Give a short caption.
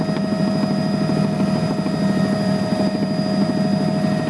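Steady drone of a small aircraft in flight heard from inside the cabin: engine and blade noise with a fast pulsing beat low down and a steady whine above it.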